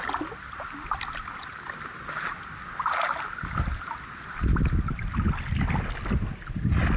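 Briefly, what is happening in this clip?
Water splashing and sloshing as hands and a woven bamboo basket sieve work through shallow, weedy water, with irregular splashes and clicks.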